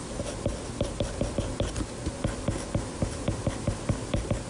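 Stylus tip tapping on a tablet's glass screen while handwriting small characters: a rapid, irregular run of light clicks, about four a second.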